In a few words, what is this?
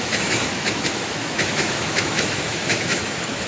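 freight train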